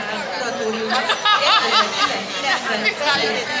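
Crowd chatter: many people talking at once, overlapping voices with no single speaker standing out.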